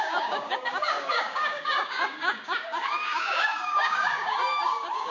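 A small group of people laughing loudly, several voices overlapping.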